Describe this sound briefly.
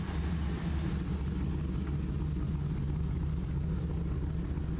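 LS V8 engine of a 1959 Chevy Apache pickup running through its 3-inch stainless Borla exhaust, a steady low engine note.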